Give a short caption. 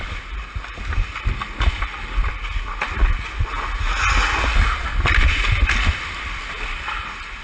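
Ice hockey skate blades striding and scraping across the ice.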